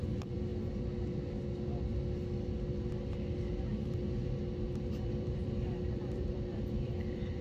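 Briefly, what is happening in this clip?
Airbus A320neo's Pratt & Whitney PW1100G geared turbofan engines heard inside the cabin over the wing, running steadily at taxi power: a deep rumble with a steady two-note hum on top.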